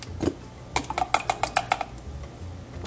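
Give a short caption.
Light clicks and taps of a plastic squeeze bottle and measuring spoon as mustard is squeezed out.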